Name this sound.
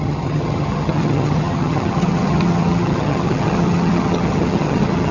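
motor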